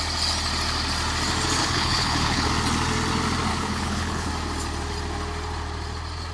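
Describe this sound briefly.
Fiat 480 tractor's diesel engine running steadily as it pulls a cultivator through soil.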